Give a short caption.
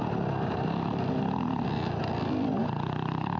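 Dirt bike engine running hard and revving up and down continually as it is ridden.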